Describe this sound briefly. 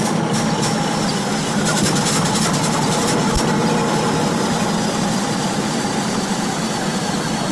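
Old Duvant diesel engine running just after being started.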